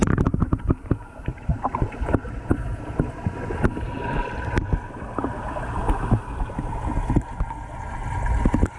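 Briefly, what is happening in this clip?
Water sounds heard under water.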